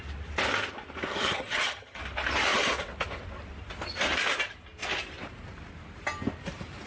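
Rusty steel folding fire pit being unfolded and set up: several sharp metal clanks and a longer scrape in the first five seconds, then only faint small knocks.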